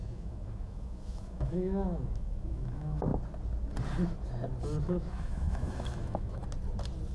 Nova Gorica, Slovenija, Bevkova Knjižnica - Brskanje Po Policah
Nova Gorica, Slovenia, 8 June 2017, ~16:00